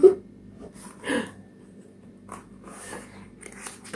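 A short vocal sound right at the start, then faint, brief rustles and scuffs as a hardback picture book is handled and its pages turned, with soft breathing.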